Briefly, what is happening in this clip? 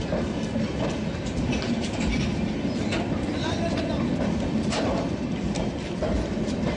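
Coaches of an arriving Indian express passenger train rolling past a platform.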